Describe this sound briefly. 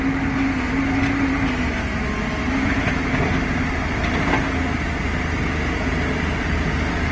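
JCB 215LC tracked excavator's diesel engine running steadily as it digs, its pitch dipping and recovering slightly several times as the hydraulics take load, with a few short knocks.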